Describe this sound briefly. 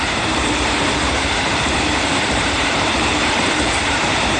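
JR Central electric multiple unit passing close at speed, its wheels rumbling and clacking over the rail joints.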